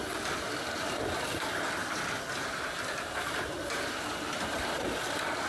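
Tamiya Mini 4WD K4 Gambo running laps on a plastic Mini 4WD track: a steady high motor-and-gear whine with the car rattling along the track walls, and sharp clacks every second or so.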